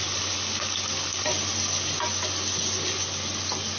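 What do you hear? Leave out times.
Sliced onions sizzling as they fry in hot coconut oil and ghee in a pressure cooker, a steady hiss, stirred with a few sharp clinks of the utensil against the pot.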